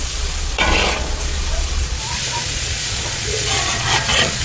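Potato finger chips deep-frying in hot oil in a large karahi, a steady sizzle, while a metal skimmer stirs them: a sharp clink of metal on the pan about a second in and a few more scraping knocks near the end.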